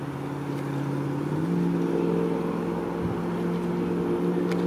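A steady low hum with a clear pitch, like a motor running, that steps up in pitch and gets a little louder about one and a half seconds in.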